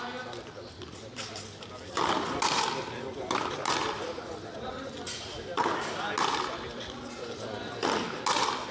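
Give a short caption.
Frontenis rally: sharp cracks of the rubber ball struck by strung rackets and hitting the frontón wall, each with a short echo.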